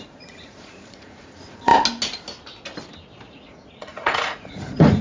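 Dishes, glasses and cutlery clinking on a table as it is cleared: one sharp clink about one and a half seconds in, a few lighter ones right after, and another knock near the end. A short rustle comes just before that last knock.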